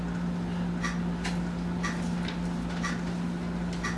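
Short sharp clicks roughly once a second, with an occasional extra click in between, over a steady low hum.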